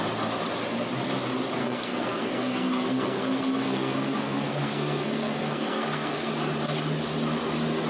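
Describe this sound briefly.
Steady rain with water running and splashing, over a low, slightly wavering hum.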